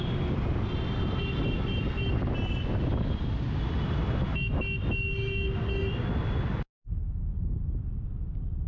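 Busy road traffic with car horns honking, several held toots a few seconds apart. The sound cuts off sharply about three-quarters of the way through and picks up again as a duller, steady traffic rumble.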